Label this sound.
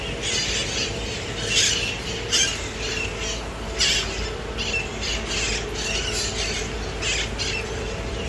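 parakeet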